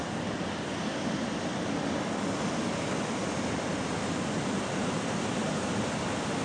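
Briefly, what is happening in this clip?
Stream water rushing through a deep, narrow rock gorge.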